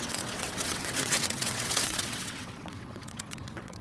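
Paper burger wrapper crinkling and rustling as a burger is unwrapped by hand: a dense crackle for the first two and a half seconds or so, then a few lighter rustles.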